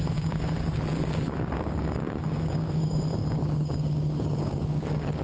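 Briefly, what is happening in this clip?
MikroKopter quadcopter's electric motors and propellers running in flight, heard from a camera mounted on the craft: a steady, loud hum over a rushing noise.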